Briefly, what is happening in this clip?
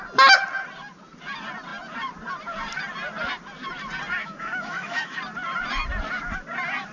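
Geese honking.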